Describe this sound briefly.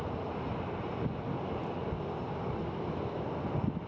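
Steady jet noise from a Boeing 737-800's CFM56-7B turbofans as the airliner flies overhead, with wind buffeting the microphone.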